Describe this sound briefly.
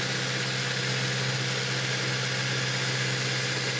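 iRobot Roomba 692 robot vacuum running with a steady hum as it drives back to its charging dock.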